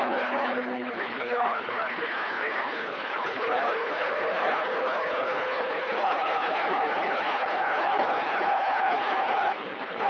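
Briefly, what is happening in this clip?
CB radio receiver hissing with static, with steady heterodyne whistles that come and go and garbled, mistuned voices of other stations breaking through.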